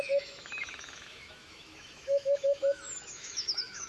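Birds chirping and calling, many quick high chirps and trills over a lower call of four or five quick notes that comes in short runs, twice.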